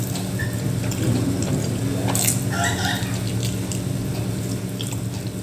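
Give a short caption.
Soft, wet eating sounds of rice and egg curry being mixed and eaten by hand, with small squishes and light clicks, over a steady low hum.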